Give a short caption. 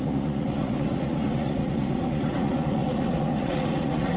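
WDM-3A diesel-electric locomotive with an ALCO 16-cylinder engine, running under load and growing steadily louder as the train approaches.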